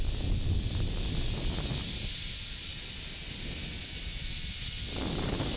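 Zipline trolley running fast along the steel cable with a steady high hiss, while wind buffets the microphone. The buffeting eases about one and a half seconds in and picks up again near the end.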